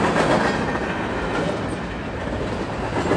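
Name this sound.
freight train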